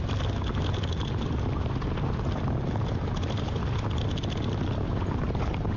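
Camouflaged Ford Bronco prototype rolling slowly over a stony, sandy surface. Its tyres crunch and click over loose stones on top of a steady low rumble from the vehicle.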